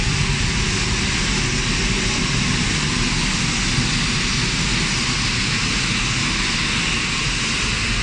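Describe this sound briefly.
Steady, even mechanical noise of an industrial steam boiler running: the burner firing and its combustion-air blower fan turning.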